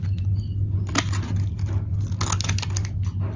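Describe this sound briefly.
Plastic medicine sachets and foil blister packs handled and sorted, crinkling and rustling in many short crackles.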